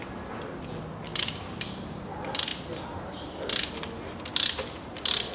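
Ratchet wrench with a 16 mm spark plug socket on an extension, clicking in about seven short runs as it is swung back and forth to unscrew an original spark plug.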